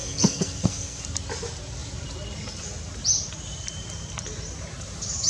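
Outdoor ambience with a few short, high-pitched chirps spaced two to three seconds apart, and a couple of sharp clicks near the start.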